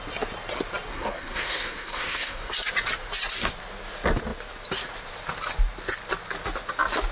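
Handling noise: irregular rustling, with several sharper knocks and clicks, as items are moved and handled.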